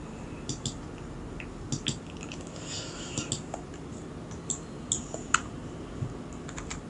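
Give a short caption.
Computer keyboard keys and mouse buttons clicking at irregular intervals while working in Blender, in scattered runs of quick clicks, over a faint steady background hum.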